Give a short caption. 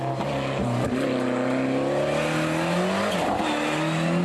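Historic rally cars at full throttle on a closed stage, among them an air-cooled flat-six Porsche 911. Loud engines rise in pitch through each gear and drop back at every shift, as one car after another goes by.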